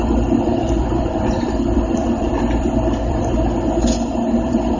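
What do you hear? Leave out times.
A steady low mechanical hum with a faint steady whine above it, unchanging throughout.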